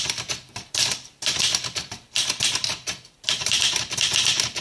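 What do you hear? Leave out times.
Restored Olivetti Lettera 32 manual portable typewriter being typed on.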